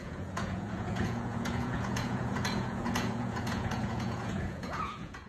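Elliptical cross trainer being pedalled: a steady low hum from its flywheel, with a knock from the machine about twice a second, in time with the strides. The hum builds about half a second in and dies away near the end.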